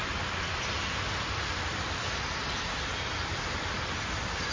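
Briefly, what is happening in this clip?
Motor vehicle engines running with a steady low rumble, like road traffic.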